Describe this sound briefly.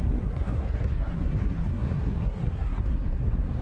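Heavy wind rumble on the microphone over the low, steady drone of harbour tugboat engines working close by, with a faint steady hum that fades in and out.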